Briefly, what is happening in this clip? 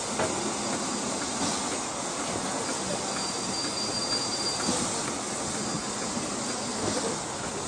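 The stationary LMS Black Five steam locomotive 45231 The Sherwood Forester hissing steadily as it stands at the platform, with a few light knocks through it.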